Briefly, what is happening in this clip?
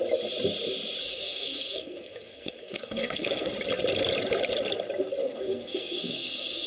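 Scuba diver breathing through a regulator underwater. Each breath starts with a short hiss as air is drawn through the demand valve.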